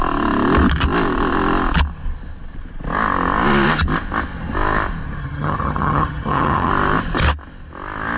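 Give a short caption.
Dirt bike engine revving up and down as the rider goes on and off the throttle along a rocky trail.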